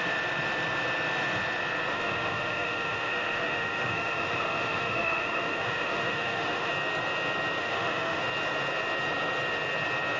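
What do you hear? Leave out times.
Jet engines of taxiing Mirage III fighters (SNECMA Atar 09C turbojets) running at ground idle: a steady high whine of several held tones over a low rumble.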